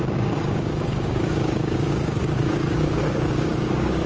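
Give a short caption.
A motor vehicle's engine running steadily.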